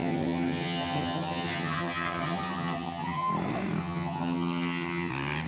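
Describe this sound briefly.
Several motocross dirt bike engines revving up and down and overlapping as the bikes race over a dirt track, with a crowd's voices mixed in.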